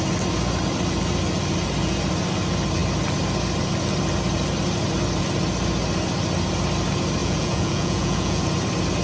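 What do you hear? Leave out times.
Boat engine idling steadily, a low, even running sound with a fast throb underneath.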